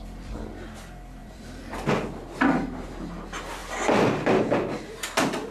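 A few loud knocks and bumps of office chairs being handled and moved about, the first about two seconds in and the loudest cluster about four seconds in, over a low steady room hum.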